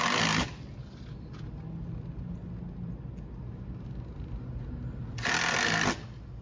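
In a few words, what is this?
cordless drill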